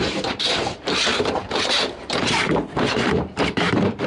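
Hand seamer slid and squeezed along the folded edge of sheet-metal trim stock, flattening a hem: a metal scraping and rubbing in repeated short strokes, about two a second.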